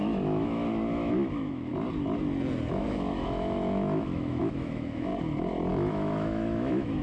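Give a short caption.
Dirt bike engine heard close up from on the bike, revving up and down continually as the rider accelerates, shifts and slows along a trail.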